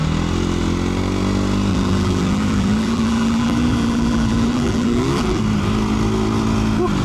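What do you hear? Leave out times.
KTM 350 EXC-F single-cylinder four-stroke dirt bike engine running at speed.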